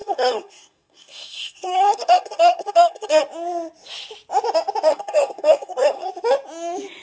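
Baby laughing hard in three long bouts, each a run of quick, high-pitched ha's, with short pauses for breath between.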